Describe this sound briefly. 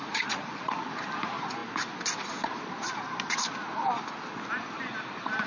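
Tennis ball struck by rackets and bouncing on an outdoor hard court.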